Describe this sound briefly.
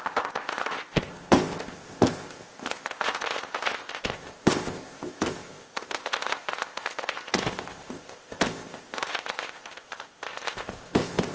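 Fireworks display.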